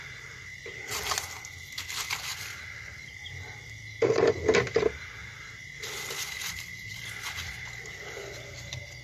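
Dry straw and corn husks rustling in a woven basket nest as a hand gathers hen eggs, with a few sharp clicks and knocks about four seconds in. A faint steady high tone runs underneath.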